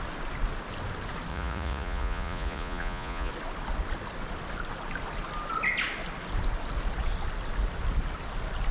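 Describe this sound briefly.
Shallow mountain river running steadily over a stony, gravel bed.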